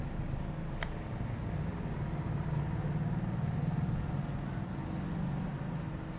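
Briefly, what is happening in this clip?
Steady low rumble of background noise.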